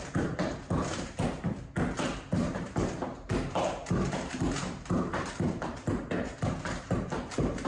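A football kept up with the feet and knees, each touch a dull knock in a steady rhythm of about two to three a second.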